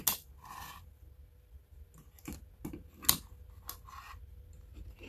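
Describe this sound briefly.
Plastic clip-on current clamps being handled and moved along a wire.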